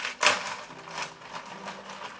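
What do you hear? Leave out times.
Plastic mailing bag being torn open and rustled by hand, with about five sharp rips.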